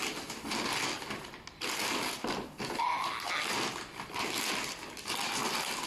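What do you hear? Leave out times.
Thin black plastic gift bag crinkling and rustling in irregular bursts as hands pull it open and rummage inside.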